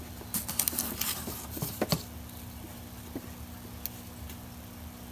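Light clicks, taps and rustling as a 3D-printed plastic rock slider is picked up off a cardboard box, with a couple of sharper taps about one and a half seconds in, over a steady low hum.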